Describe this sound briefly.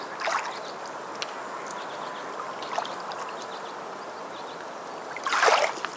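Small sea waves washing steadily against shore rocks, with short splashes.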